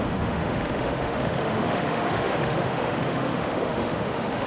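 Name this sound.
helicopter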